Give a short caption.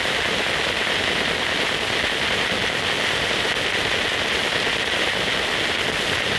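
Steady hiss of a silent film transfer, even and unchanging, with a few faint clicks; no sound from the scene itself.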